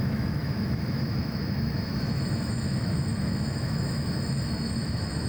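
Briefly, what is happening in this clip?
Clayton CD40 40-tonne diesel locomotive running along the track: a steady, loud engine and wheel rumble with a constant high whine above it. Brief high squeals come and go.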